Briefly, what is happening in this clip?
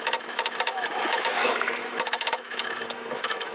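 Socket ratchet clicking in quick, irregular runs as it loosens the clamp bolt on a pickup truck's exhaust tip.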